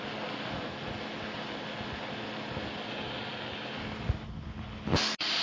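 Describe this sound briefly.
Silver Crest high-speed blender running steadily, pureeing chunks of apple, banana and orange into juice, with a constant motor hum under the churning.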